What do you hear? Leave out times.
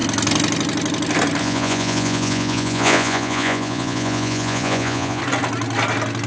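Engine of a legged walking robot machine running steadily.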